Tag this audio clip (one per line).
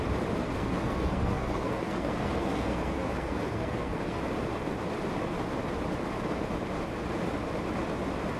1979
trailer
airstream
ambient
aluminum
nature
thunder
thunder-storm
lightning
thunderstorm
storm
rain
spring
vintage
field-recording
weather
rainstorm